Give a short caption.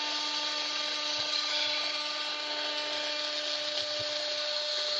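CNC router spindle running at a steady pitch while its small end mill cuts an aluminium sheet, a steady whine over the hiss of the cutter in the metal.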